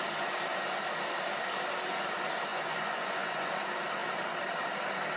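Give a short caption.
Thermomix TM6 running on speed four, its blade grinding roasted peanuts and peanut oil into peanut butter.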